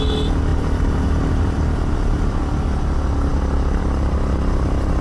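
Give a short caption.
Motorcycle engine running steadily while riding.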